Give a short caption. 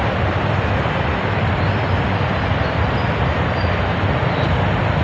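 Steady forest ambience: a continuous, even rush of noise with no distinct events.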